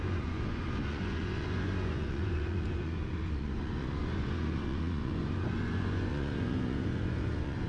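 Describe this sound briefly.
ATV engine running under way, its pitch rising and falling with the throttle.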